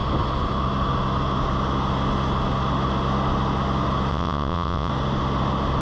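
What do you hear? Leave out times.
Can-Am Spyder three-wheeled motorcycle running steadily at road speed: a low engine hum under steady wind noise across the windscreen.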